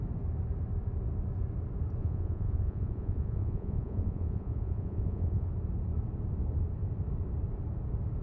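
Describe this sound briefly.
Steady low road and engine noise of a car cruising on a highway, heard from inside the cabin.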